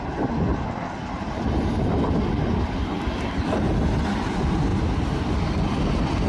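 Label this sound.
train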